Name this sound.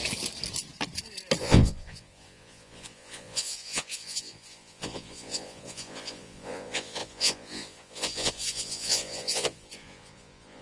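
diesel engine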